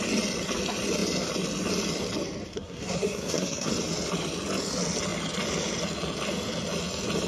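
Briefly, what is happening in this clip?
Milk squirting from a hand-milked sheep's teats into a steel bucket already holding frothy milk: a steady splashing hiss.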